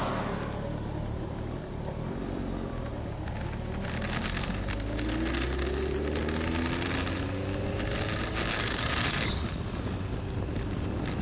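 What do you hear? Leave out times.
Kawasaki 1400 Concours inline-four motorcycle engine pulling up through the revs.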